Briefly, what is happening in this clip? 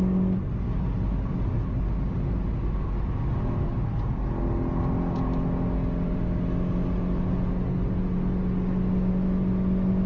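VW Golf GTI TCR's turbocharged 2.0-litre four-cylinder pulling hard, heard from inside the cabin over tyre and road noise. Its pitch climbs slowly.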